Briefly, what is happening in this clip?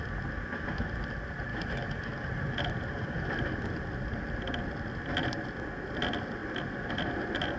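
Kobe Electric Railway electric train car running along the line, heard from inside the driver's cab: a steady rumble of wheels on rail with a constant high hum.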